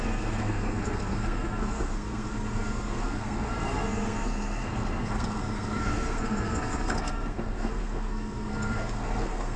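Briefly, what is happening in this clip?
Cat 953C track loader's six-cylinder diesel engine running steadily under work, with a few metallic clanks.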